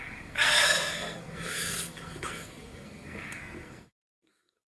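A man's heavy breaths through mouth and nose: a loud, airy huff about half a second in, then two shorter ones, before the sound cuts off to silence.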